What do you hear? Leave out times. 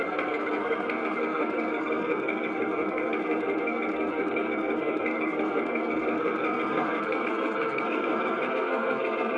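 Sound system of a large-scale B&O E8 model diesel locomotive playing a diesel engine sound while the model stands still: a steady, buzzy engine drone with little deep bass.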